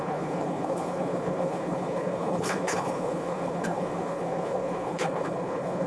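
Steady hum inside the driver's cab of a Z 50000 Francilien electric multiple unit running along the line, with a few short sharp clicks: one at the start, a close pair a little under three seconds in, and one about five seconds in.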